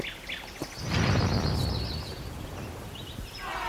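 Outdoor ambience with birds chirping in quick high notes for about a second. Near the end it gives way to a crowd of voices starting to chatter.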